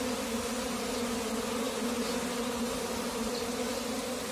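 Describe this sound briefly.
Steady buzzing hum of Indian honey bees (Apis cerana indica) flying around their hive.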